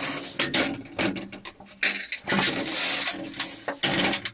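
Irregular clicks, knocks and rubbing, close to the microphone.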